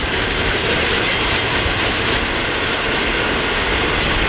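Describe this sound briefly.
A long train of ore hopper cars rolling past, the steel wheels clicking steadily over the rail joints.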